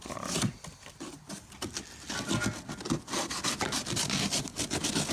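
Knife sawing and scraping through a taped cardboard box, with irregular rasping strokes and the rustle of torn cardboard and tape, getting busier and louder about one and a half seconds in.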